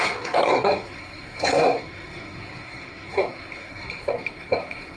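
Clicks and knocks from handling an electric multicooker and its pot of soup: several loud clatters in the first two seconds, then three light ticks.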